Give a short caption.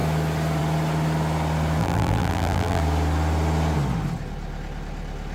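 TimberKing 2020 bandsaw sawmill running, its Kasco band blade cutting through a hardwood log under a steady engine drone, a blade its operator has just judged dull.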